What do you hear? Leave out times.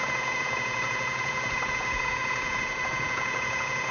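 Food processor motor running steadily on low, a constant whine, blending avocado pesto as olive oil is slowly drizzled in through the feed tube to emulsify it.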